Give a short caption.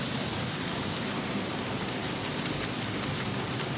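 Märklin H0 model trains running on hollow stamped-steel M track: a steady metallic rattle of wheels over the rails, with the whir of the locomotive motors. It swells now and then as a train passes close.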